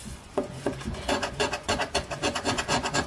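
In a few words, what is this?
scratch-off ticket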